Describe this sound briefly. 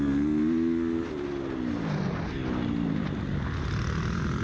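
Motocross bike engine heard from on board, its pitch climbing and falling back over and over as the throttle opens and shuts and the gears change.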